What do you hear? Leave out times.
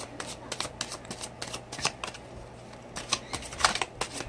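A deck of Archangel Oracle cards being shuffled by hand: a quiet, continuous run of quick, irregular card flicks and slaps.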